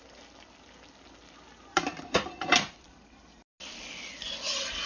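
Several sharp metal clanks of a spoon or lid against an aluminium cooking pot around two seconds in, then a metal spoon stirring thick squash curry in a pan with a light sizzle.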